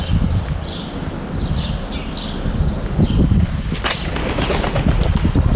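Small birds chirping, short high chirps repeated every half second or so, over a steady low rumble. About four seconds in comes a quick flurry of clattering pigeon wing flaps.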